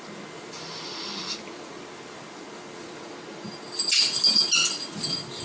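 Pet ferrets scuffling quietly, then about four seconds in one ferret lets out a quick run of sharp, high-pitched barks, the bark of an angry ferret.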